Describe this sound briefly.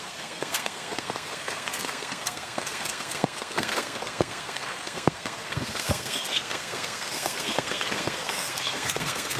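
Steady rain falling.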